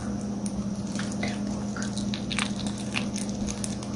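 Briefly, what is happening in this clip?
A domestic rabbit nibbling and chewing a peeled banana: small, irregular bites and mouth clicks. A steady low hum runs underneath.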